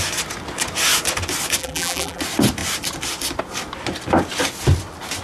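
Hands rubbing and pressing blue closed-cell camp mat foam down onto double-sided tape over a LARP sword core, in repeated hissy strokes with a few dull thumps.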